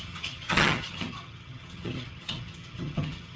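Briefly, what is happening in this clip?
Wooden knocks and bumps as a plywood sheet is shifted against the ceiling joists overhead.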